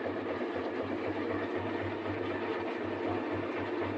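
Motor-driven coffee cherry pulping machine running steadily, with a constant low hum under an even mechanical churn.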